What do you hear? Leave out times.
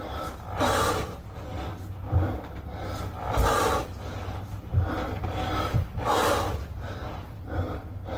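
A man breathing hard through a set of one-arm kettlebell snatches.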